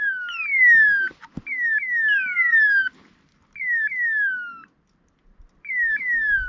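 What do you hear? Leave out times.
Dog's beeper collar sounding its point-mode signal: short falling whistle-like tones repeated in clusters of two or three, over and over, the sign that the dog is holding a point.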